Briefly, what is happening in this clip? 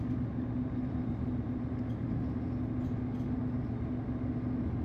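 Cabin sound of a Mercedes-Benz articulated city bus on the move.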